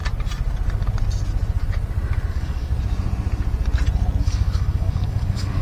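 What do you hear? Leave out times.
Small metal clicks and taps as the parts and windshield of a folding BCB camping stove are handled and fitted together, over a steady low rumble.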